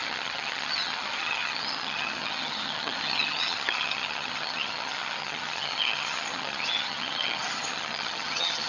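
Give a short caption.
Shallow stream rushing steadily over stones and a small cascade.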